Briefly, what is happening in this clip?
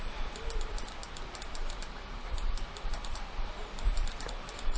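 Irregular clicking and tapping of a computer keyboard and mouse, over a steady low hum.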